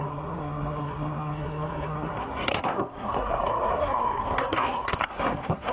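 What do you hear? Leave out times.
Car crash heard from inside a car.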